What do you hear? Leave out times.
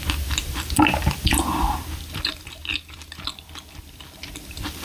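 Close-miked mouth chewing of soft food, a run of small wet clicks with short pauses.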